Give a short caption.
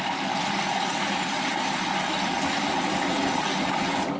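Bosch WAY32742 front-loading washing machine taking in water.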